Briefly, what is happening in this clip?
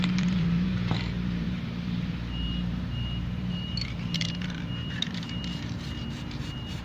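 Aerosol spray-paint cans spraying in short hissing bursts, with clicks and scrapes of cans and paper being handled.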